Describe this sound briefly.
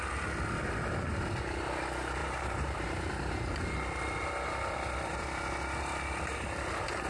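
Motorcycle engine running steadily while riding a bumpy dirt track, its pitch drifting gently up and down with the throttle, over a low rumble of wind on the microphone.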